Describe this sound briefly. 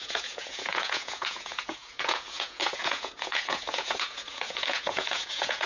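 Hands crinkling and tearing packaging while opening a small parcel.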